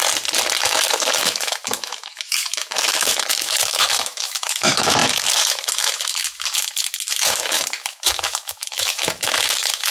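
Thin clear plastic bag crinkling irregularly as hands pull it open to get a small vinyl toy out. The crinkling dies away just before the end.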